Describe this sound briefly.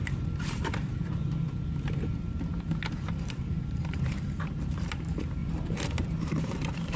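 Young sulcata tortoises eating carrot pieces: faint, irregular crunches and clicks of biting, mixed with newspaper crinkling under their shells and feet.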